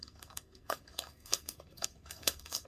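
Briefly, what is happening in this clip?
Clear plastic protective wrap on a new laptop crinkling and crackling in irregular bursts as it is peeled off by hand.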